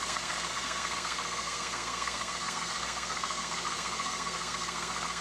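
Cadillac car engine idling steadily, warming up after a cold start in freezing weather.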